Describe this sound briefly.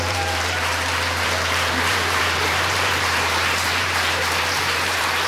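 Studio audience applauding steadily.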